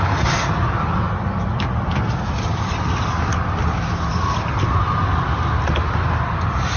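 Steady low mechanical rumble from rooftop HVAC equipment running, with a few sharp clicks and knocks from handling the unit's sheet-metal access panel and pleated filters.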